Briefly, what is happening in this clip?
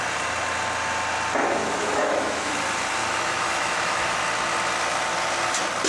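Truck-mounted hydraulic crane's engine and pump running steadily with a droning whine, while steel barriers are lifted with a hydraulic grab.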